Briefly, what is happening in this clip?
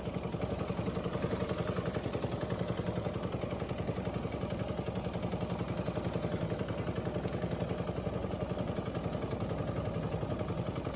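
Small boat engine running steadily, pushing the boat at trolling speed.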